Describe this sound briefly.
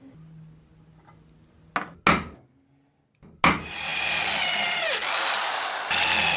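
Metal parts knocking and clinking a few times.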